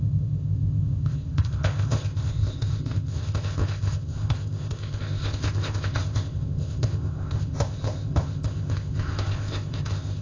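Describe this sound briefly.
Boar-bristle shaving brush working soap lather over the face: many short, scratchy wet brushing strokes.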